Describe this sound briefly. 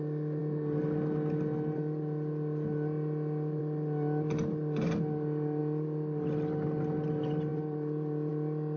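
Kubota excavator running at a steady speed, its engine and hydraulics giving a steady pitched hum, with a few scattered knocks.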